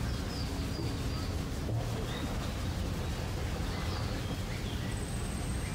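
Birds chirping, short sliding notes scattered throughout, over a steady low rumble, with one soft thump about one and a half seconds in.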